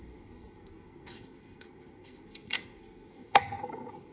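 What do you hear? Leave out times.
Scattered light clicks and taps as a hot glue gun and a paper pilgrim credential are handled on a wooden counter.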